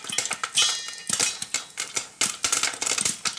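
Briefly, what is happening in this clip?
Food and oil frying in a stainless steel frying pan.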